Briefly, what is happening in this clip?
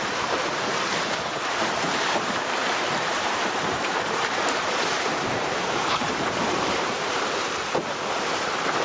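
Steady rush of wind on the microphone and water streaming past the hull of a Telstar 28 trimaran under sail.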